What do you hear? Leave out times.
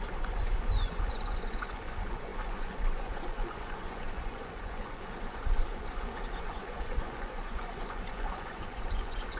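Mountain river water running steadily.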